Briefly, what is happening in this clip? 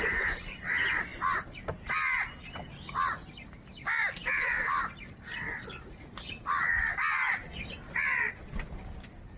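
A flock of house crows cawing.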